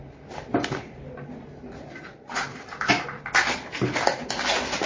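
Thin plastic cup being squeezed and flexed to free a set plaster (calcium sulfate) block, giving scattered clicks and crinkling crackles that grow dense and loud about halfway in.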